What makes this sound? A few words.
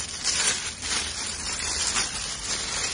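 plastic wrap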